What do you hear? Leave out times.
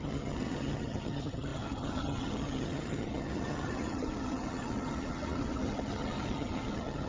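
Quad bike (ATV) engine running steadily under way, heard from on board.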